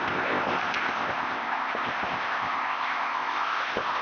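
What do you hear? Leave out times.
Busy road traffic passing close by: a steady wash of tyre and engine noise that swells and fades as cars and trucks go past.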